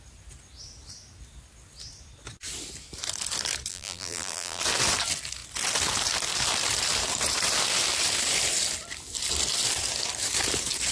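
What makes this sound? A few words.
dry leaves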